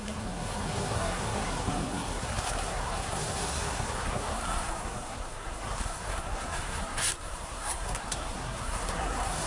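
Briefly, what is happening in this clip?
A scraper drags softened antifouling paint off a fiberglass hull in slow motion, so the scrape comes out as a long, steady, low rasp with a few faint clicks.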